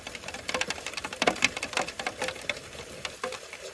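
A quick, irregular run of light clicks and taps, several a second, over a faint steady hum.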